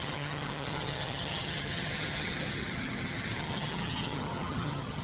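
A motor vehicle passing, its low engine rumble swelling about half a second in and fading away near the end.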